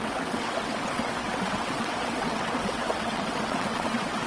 桃米紙教堂, 南投縣埔里鎮桃米里, Taiwan - Flow sound
Flow sound
Zoom H2n MS+XY